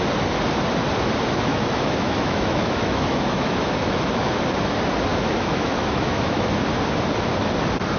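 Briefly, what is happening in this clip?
Steady rushing of the Danube's river water.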